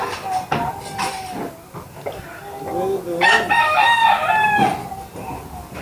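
Rooster crowing: two long crows, the second, louder one starting about three seconds in.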